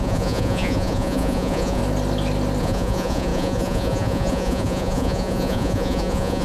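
Aquarium filtration running steadily: a constant low hum with faint trickling water and scattered small drip-like ticks.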